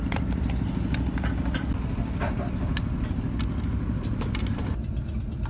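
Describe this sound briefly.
Metal clinks of a spanner and loose bolts against a truck gearbox casing as it is worked on by hand.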